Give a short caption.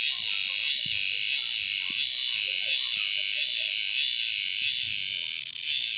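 A cicada calling while held in the hand.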